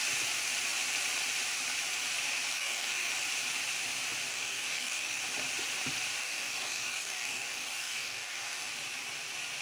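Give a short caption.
Chopped pak choi, broccoli, carrot and onion sizzling in hot oil in a deep pot: a steady hiss that slowly fades.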